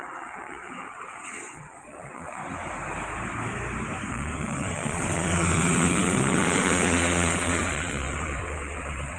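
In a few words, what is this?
traffic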